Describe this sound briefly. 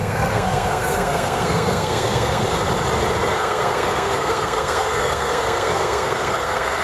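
Freight train of hopper wagons hauled by an electric locomotive approaching and passing at speed.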